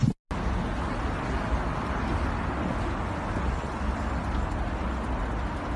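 Pet grooming blow dryer blowing in a steady, loud rush, starting about half a second in after a short break.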